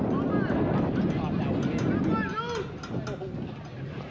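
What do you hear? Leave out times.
Wind buffeting the microphone, with players' voices and shouts.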